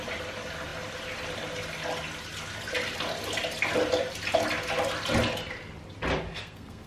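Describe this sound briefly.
Kitchen tap water running and splashing in a stainless-steel sink, with small clinks, as the soaking water is let out and the pheasant skins are rinsed.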